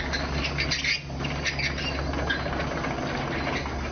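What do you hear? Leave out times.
Kubota 163-5 mini excavator's diesel engine running steadily while the boom and arm work, with repeated short high squeaks, some sliding in pitch, from the moving arm.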